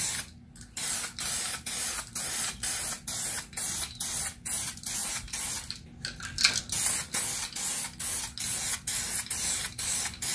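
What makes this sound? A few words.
spray can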